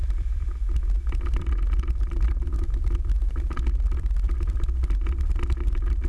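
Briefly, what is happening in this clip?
Steady low rumble of a car driving slowly on an icy, slushy road, picked up by a hood-mounted camera: engine and road noise.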